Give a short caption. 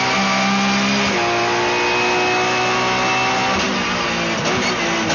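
Porsche 911 GT3 Cup race car's flat-six engine at full throttle, revving up through the gears with quick upshifts.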